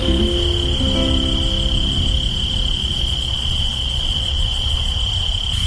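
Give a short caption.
Crickets trilling in one steady, unbroken high tone over a low rumble.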